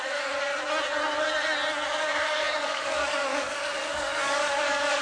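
Honeybees buzzing together in a steady, dense drone that fades out near the end.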